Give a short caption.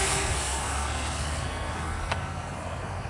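Walkera F210 racing quadcopter's motors and propellers whining in flight.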